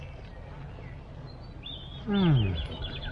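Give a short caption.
Songbirds chirping.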